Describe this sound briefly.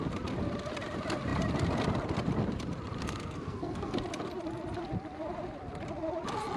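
Sur Ron Light Bee X electric dirt bike ridden over a rough forest trail: the electric motor's whine rises and falls in pitch with the throttle, over a rumble and frequent knocks from the bike on the bumps. It is heard from a microphone inside the rider's helmet.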